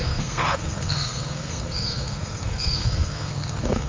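Outdoor ambience: three short high chirps, about a second apart, over a steady high-pitched whine and a low rumble. A single soft knock comes just under a second in.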